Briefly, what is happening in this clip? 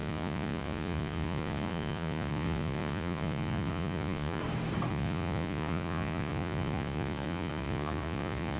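Steady noise of printing-shop machinery running: an unchanging blower-like rush with a low hum and a faint high-pitched whine.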